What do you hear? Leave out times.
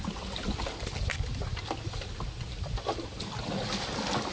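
Small paddled boat moving through water.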